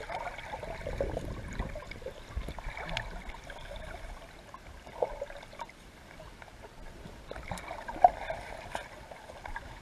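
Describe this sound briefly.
Muffled water sound picked up by a camera held underwater: irregular gurgling and bubbling, with a few small clicks and knocks.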